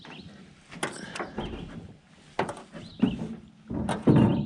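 A few scattered knocks and handling noises, then a louder splashing burst near the end as a smallmouth bass is lowered back into the water for release.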